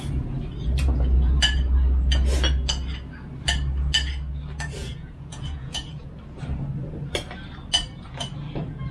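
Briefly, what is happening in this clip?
Metal spoons clinking and scraping against china plates and steel bowls and pots at a meal, in irregular separate clicks.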